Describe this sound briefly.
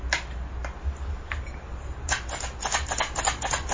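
Hand-operated stainless steel flour sifter being worked over a bowl, its mechanism clicking as flour is sifted. A few separate clicks come first.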